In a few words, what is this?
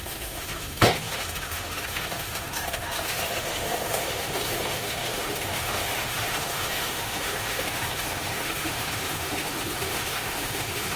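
frying food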